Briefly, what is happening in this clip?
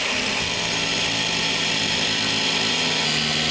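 Corded DeWalt angle grinder with a cut-off wheel cutting through 3/8-inch threaded rod held in a vise: a steady high whine that starts at once and runs under load while the wheel bites.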